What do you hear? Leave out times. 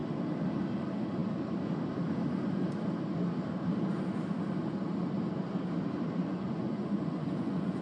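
Double-stack intermodal well cars of a freight train rolling past a grade crossing: a steady rumble of steel wheels on the rails.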